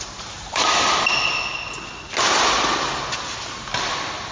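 Badminton rackets striking a shuttlecock in a doubles rally: four sharp hits, two of them loud smash-like cracks, each ringing on in the echo of a large sports hall.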